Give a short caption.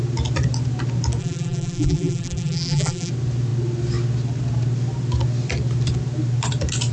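Typing on a computer keyboard: irregular key clicks with uneven gaps, over a steady low hum.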